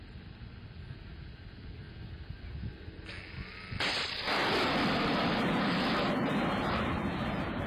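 Low rumble of a distant helicopter. About three and a half seconds in, a sudden loud rushing blast starts and holds for about four seconds before easing: the launch of an Igla shoulder-fired missile.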